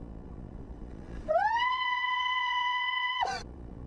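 A man's high-pitched falsetto scream, gliding up and then held on one steady note for about two seconds before dropping away.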